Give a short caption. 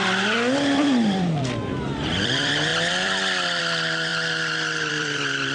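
Sport motorcycle engine running and being revved, its pitch wavering up and down as the throttle is worked.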